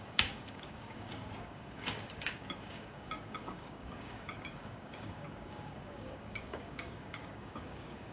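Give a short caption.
Hands rubbing spice marinade into a whole white pomfret on a plate.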